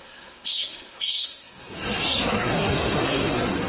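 Ocean wave washing in: a rush of surf that swells over about a second, holds, and fades near the end. It is preceded by three short high chirps.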